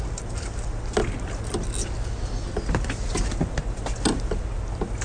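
A steady low rumble, with a few light clicks and knocks as a deep-set hook is turned and pushed out of a bass's mouth with a metal disgorger.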